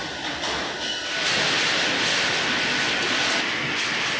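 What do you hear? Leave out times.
Roofing-sheet roll-forming machine running, a steady mechanical din with clattering as the steel sheet feeds through the forming rollers.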